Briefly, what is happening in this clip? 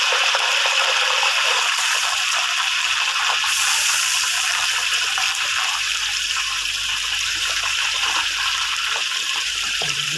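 Raw kepok banana slices deep-frying in a wok of hot oil, a steady loud sizzle that slowly grows quieter.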